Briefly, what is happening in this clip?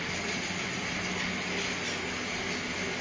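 Steady drone of cable-factory machinery running, with a low electrical hum underneath.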